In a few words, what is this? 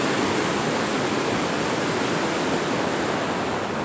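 floodwater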